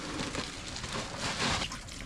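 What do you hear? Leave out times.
Water sloshing, trickling and dripping, with short splashes.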